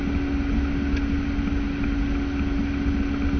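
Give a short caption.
Piper Cheyenne II's twin Pratt & Whitney PT6A turboprops and propellers heard inside the cockpit as a steady drone with a constant low hum tone, as the aircraft rolls along the runway after landing.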